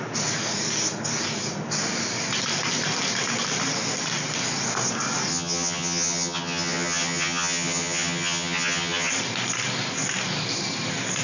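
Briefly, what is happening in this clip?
Aerosol spray-paint cans hissing in repeated bursts of varying length, broken by short pauses, with light metallic clinks in between.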